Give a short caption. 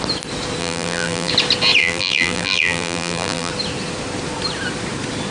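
Small birds chirping faintly in the background.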